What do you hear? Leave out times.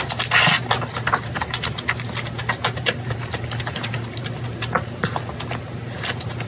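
Close-up mouth sounds of someone eating jjajangmyeon (black-bean-sauce noodles): slurping noodles and chewing, with many small wet clicks.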